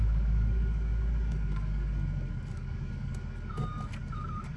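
Low rumble of a nearby motor vehicle's engine, strongest for the first two seconds and then easing off, with two short high beeps near the end like a vehicle's reversing alarm.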